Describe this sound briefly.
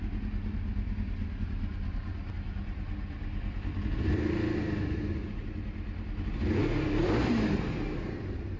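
2000 Suzuki GSX-R600's inline-four engine, fitted with an aftermarket slip-on exhaust, idling steadily.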